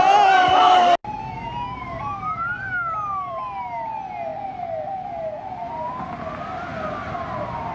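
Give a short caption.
Ambulance siren with two tones at once.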